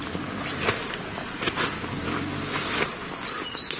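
Footsteps with scattered light scuffs and clicks, and a sharper click near the end.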